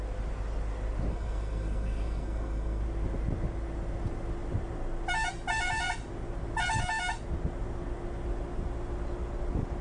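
Pickup truck engine running steadily under load on an uphill climb, with a vehicle horn honking three short times about halfway through.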